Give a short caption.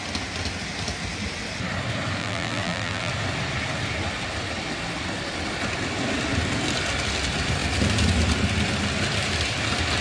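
HO-scale model trains running on an analogue DC layout: steady whir of the small electric motors mixed with wheel noise on the rails.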